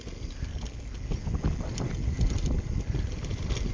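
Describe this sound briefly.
Mountain bike descending a fast dirt trail: wind rushing over the microphone and tyres rumbling on dirt, with frequent clatter and knocks from the bike over bumps. It surges louder and eases with speed.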